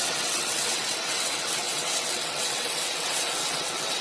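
F-35C Lightning II's F135 turbofan running close by as the jet taxis: steady loud jet noise with a thin high whine over it.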